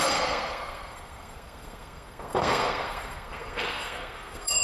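Three sharp knocks on metal, each trailing off over about a second, then a click near the end that leaves a short, high metallic ring.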